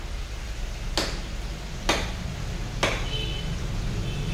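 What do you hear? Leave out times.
Potato and cauliflower being stirred with a spatula in a kadhai over a gas burner.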